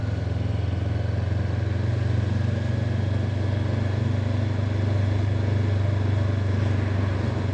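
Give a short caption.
Honda CB500F's parallel-twin engine running while riding in city traffic.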